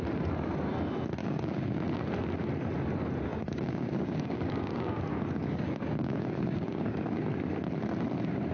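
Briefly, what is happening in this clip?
A dense barrage of aerial fireworks shells bursting, many bursts packed close together into a continuous loud din with no break.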